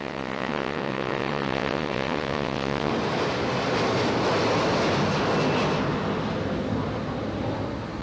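Airbus C295M twin-turboprop transport passing close by, its engines and propellers rising to a peak about four seconds in and then fading as it moves away.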